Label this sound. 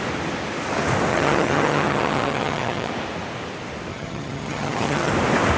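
ocean waves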